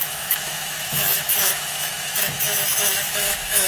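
Small handheld rotary tool with a thin cutting disc grinding away a layer of old plaster from a fresco: a steady motor whine with frequent scratchy grating as the disc works the surface.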